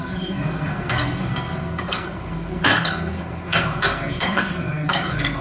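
Spoons and forks clinking and scraping against plates as people eat, a run of separate sharp clinks with the loudest about two and a half seconds in.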